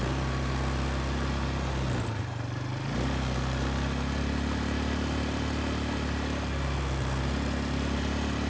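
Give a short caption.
Quad bike (ATV) engine running steadily at low speed.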